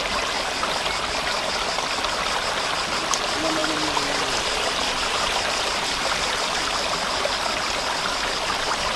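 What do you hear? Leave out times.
Shallow stream running steadily over rocks and stones, a continuous rushing and trickling.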